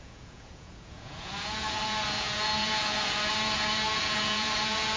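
An engine running at a steady pitch, with no rise or fall in its note. It comes up about a second in, holds for about four seconds as the loudest sound, and begins to fade near the end.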